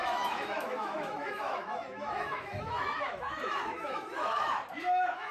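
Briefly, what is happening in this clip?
Several voices talking and shouting over one another, as from coaches and onlookers during a kickboxing bout, with a few dull thuds of kicks or punches landing on pads and gloves.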